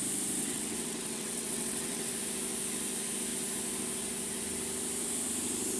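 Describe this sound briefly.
Paint spray gun hissing as air and paint are sprayed, over the steady hum of a running air compressor.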